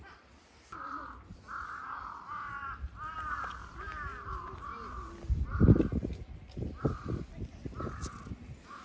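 A crow cawing over and over, short caws in a steady series starting about half a second in. Around the middle come a few loud, low thumps and rustles close to the microphone.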